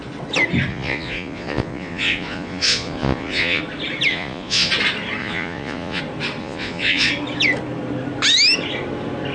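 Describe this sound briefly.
Canaries in a cage giving short, scattered chirping calls, several falling in pitch.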